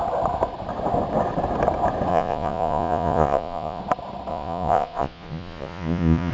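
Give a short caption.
Feral pigeons flapping their wings close by as they take off and land, heard as short sharp flutters over a steady hum of traffic and wind on the microphone.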